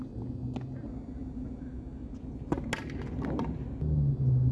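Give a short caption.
Tennis ball struck by rackets and bouncing on a hard court: a few sharp pops in a rally.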